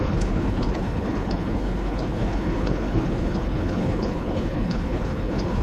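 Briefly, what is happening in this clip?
Steady road and engine noise of a moving car, heard from inside.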